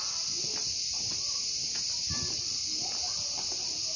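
Steady high-pitched insect chorus, with a crow's caw ending right at the start.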